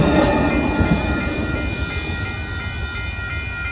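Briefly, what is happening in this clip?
Amtrak passenger train passing over a road crossing.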